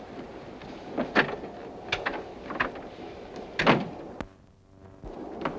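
Knocks and clicks of a railway compartment door being opened and shut, with the loudest bang about three and a half seconds in.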